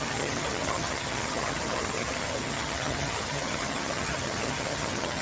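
Shallow stream running over and between boulders: a steady rush of flowing water.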